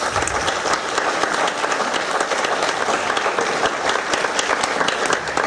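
Audience applauding: many hands clapping together in a dense, steady, loud round of applause.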